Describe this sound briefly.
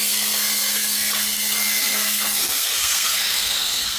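Angle grinder grinding down steel weld beads on a mower deck.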